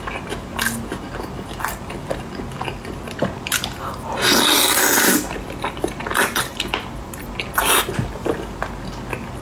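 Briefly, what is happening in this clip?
Close-miked eating of a braised pig's trotter: wet chewing and biting into the soft skin, with many small clicking mouth sounds. A few louder noisy bursts stand out.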